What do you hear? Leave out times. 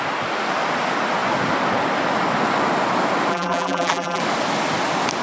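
Surf on a sandy beach: a steady rush of waves breaking and washing up the shore, with some wind.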